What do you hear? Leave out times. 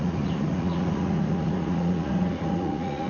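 Electric suburban train running alongside the platform: steady motor hum and whine with wheel and rail noise.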